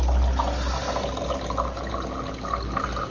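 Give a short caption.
Liquor being poured into a cup, a steady run of liquid filling it.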